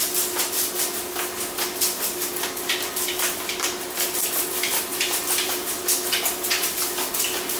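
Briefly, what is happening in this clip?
Loose, unspooled VHS videotape rustling and crackling as it is handled.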